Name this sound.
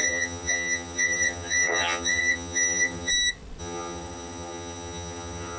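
multimeter beeper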